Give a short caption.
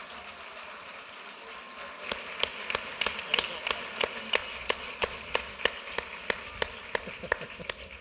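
Audience applauding.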